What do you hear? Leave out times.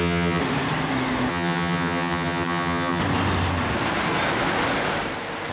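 Road traffic.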